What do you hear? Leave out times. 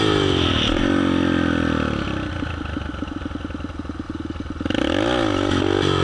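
Yamaha TT-R125's single-cylinder four-stroke engine, breathing through an FMF exhaust, revs hard through several quick upshifts.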